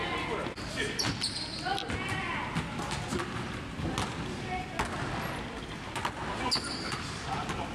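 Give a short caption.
Basketball dribbled hard and fast, over and over, on a hardwood gym floor, with frequent sharp bounces throughout.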